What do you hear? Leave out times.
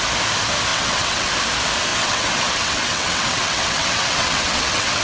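Waterfall splashing down into a pool.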